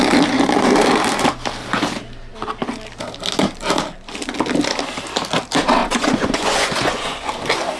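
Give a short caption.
Scissors blade slitting packing tape on a cardboard shipping box, with tape tearing and cardboard flaps scraping as the box is opened.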